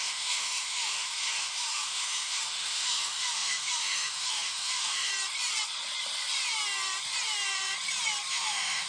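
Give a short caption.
Electric angle grinder with a sanding disc, running and sanding a wooden block.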